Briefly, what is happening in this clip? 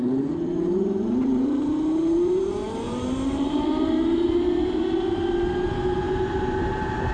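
A 6000 W 72 V electric motor on a mini bike whining as it accelerates.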